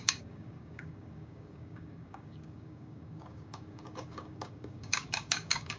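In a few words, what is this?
chopsticks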